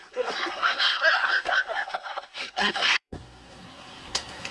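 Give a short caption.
People laughing hard in short, repeated bursts.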